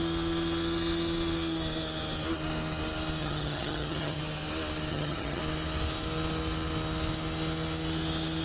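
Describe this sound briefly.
Motorcycle engine running at a steady speed with a constant drone.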